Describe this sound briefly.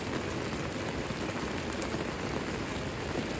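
Heavy rain falling steadily, a dense, even hiss of rain on surfaces.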